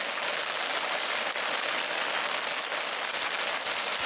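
Steady hiss of rain falling on a tarp, mixed with sausages sizzling in a cast iron frying pan on a gas burner.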